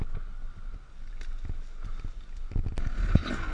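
Brush and branches scraping and snapping against a dirt bike and its onboard camera as it runs into a tree and falls into the undergrowth: irregular knocks and rustles over a low rumble.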